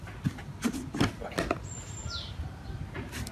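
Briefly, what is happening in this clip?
A metal spoon and a plastic jar and lid being handled while MSG is spooned out: a handful of sharp clicks and knocks.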